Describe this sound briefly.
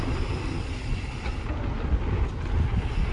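Mountain bike rolling fast down a dirt flow trail: heavy wind buffeting the action camera's microphone over steady tyre rumble, with scattered knocks and rattles from the bike going over bumps.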